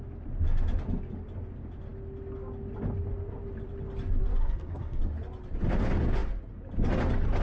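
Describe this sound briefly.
City bus running, heard from the driver's cab.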